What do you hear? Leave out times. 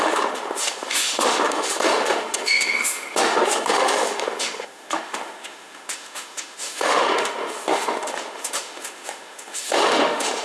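Tennis rally: a series of sharp pops as rackets strike the ball, with lighter ball bounces in between.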